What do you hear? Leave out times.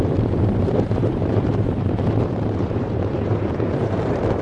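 Wind blowing across the camera microphone: a steady, low rushing noise.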